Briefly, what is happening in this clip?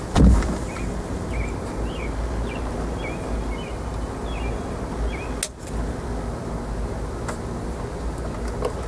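Scissors snipping through stereo harness wires.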